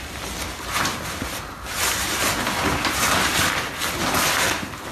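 Fabric of an Osprey Volt 75 backpack rustling and crinkling as hands pull at its drawstring and dig into the main compartment, in a run of scratchy bursts.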